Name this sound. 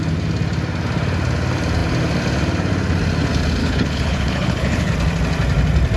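motorcycle engine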